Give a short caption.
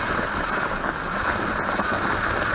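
Electric RC crawler truck driving over leaf litter and grass: a steady noise from its motor, gears and tyres, with scattered small knocks.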